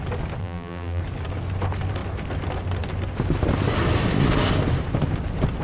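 Light rain pattering faintly on the car, with a short swell of hiss about four seconds in.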